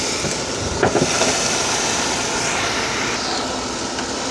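Venison loin sizzling on a George Foreman contact grill: a steady hiss, with a single click about a second in. The hiss thins a little near the end.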